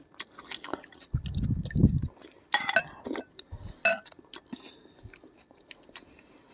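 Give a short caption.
Noodles being slurped and chewed in quick mouthfuls, with wet sucking bursts and small clicks of forks and spoons against glass bowls.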